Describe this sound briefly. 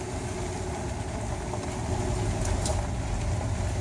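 Vehicle running along a gravel road, heard from inside the cab as a steady low engine and tyre rumble.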